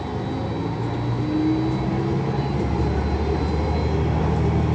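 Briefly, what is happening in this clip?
Diesel railcar engine idling.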